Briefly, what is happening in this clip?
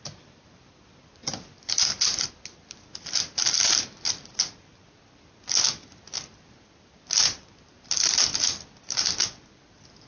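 A 3x3 speedcube being turned by hand: bursts of quick plastic clacks as the layers turn, separated by short pauses while the solver looks ahead.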